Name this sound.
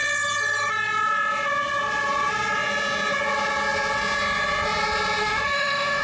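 siren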